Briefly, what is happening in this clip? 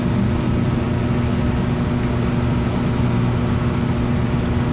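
Steady low machine hum, even in pitch throughout.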